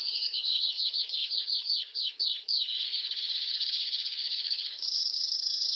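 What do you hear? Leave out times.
Domestic canary singing continuously: long rolling trills alternating with runs of fast, sharply repeated notes, high in pitch.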